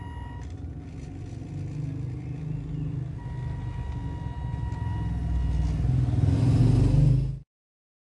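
Diesel truck engine running and building up revs, the low rumble growing steadily louder, then cutting off abruptly near the end. A steady high tone sounds twice, for a second or two each time, over the engine.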